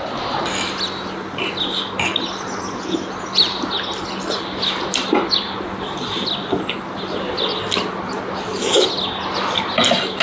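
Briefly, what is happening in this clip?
Eating at a table: scattered clicks and clinks of a fork on plates.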